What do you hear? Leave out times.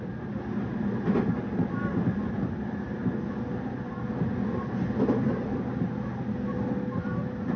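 JR 209 series electric train running at a steady speed, heard from inside a motor car: the traction motor hum sits over rumbling rail noise and wheel clatter.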